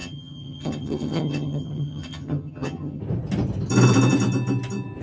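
Tram at a stop with its doors working: a steady high warning beep for about two and a half seconds amid clicks and knocks of the sliding-door mechanism. About three and a half seconds in comes a loud bell-like chime that rings on and fades slowly.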